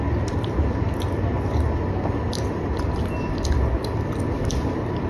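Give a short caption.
Close-up chewing of a mouthful of rice and chicken eaten by hand, with many short, sharp wet mouth clicks and smacks scattered irregularly throughout.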